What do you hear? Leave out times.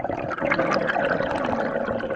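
Water rushing and gurgling past a GoPro camera in its underwater housing, muffled.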